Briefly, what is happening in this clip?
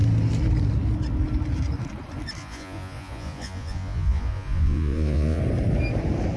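E-bike riding over parking-lot asphalt: tyre and rolling noise with small clicks and rattles from the bike.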